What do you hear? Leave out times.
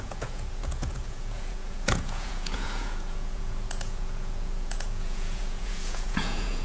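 Typing on a computer keyboard.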